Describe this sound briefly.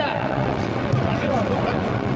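Players' voices shouting and calling to each other during a football game, over the general noise of play, with a few sharp knocks of the ball being kicked.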